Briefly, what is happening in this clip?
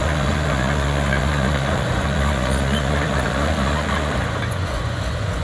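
Small crawler bulldozer's diesel engine running steadily under load as the blade pushes soil.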